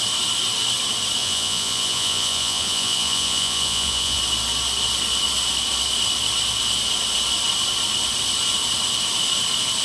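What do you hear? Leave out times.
Sawmill band saw (aara machine) running steadily, a loud machine noise with a constant high whine and a low hum.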